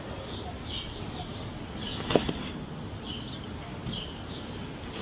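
Fallkniven Erna kitchen knife knocking on a plastic cutting board as it cuts through thin tomato slices: two sharp knocks, about two seconds in and again near the end.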